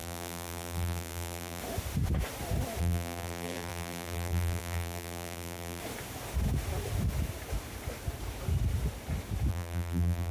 Wind and Bamboo Trees 2
Sound of wind and bamboo trees recorded with my phone.
wind, trees, nature